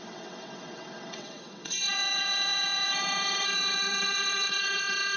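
Lincoln Electric Aspect 230 AC TIG welding arc, struck about one and a half seconds in and then holding a loud, steady, high-pitched buzz, with the AC frequency turned up to its 400 Hz maximum.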